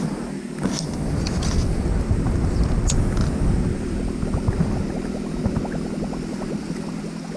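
Close handling noise of a baitcasting rod and reel: small crackles and rustles, with two sharp clicks about a half and two and a half seconds in, over a steady low hum.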